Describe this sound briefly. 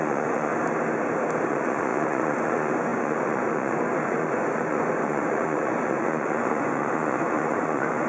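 Steady cabin noise of an Airbus A320 in flight, heard inside the cabin from a window seat over the wing: the jet engines and rushing air make an even, unbroken rush with a faint low hum underneath.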